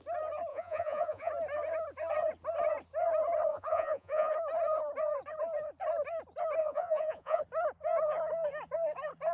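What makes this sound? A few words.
dog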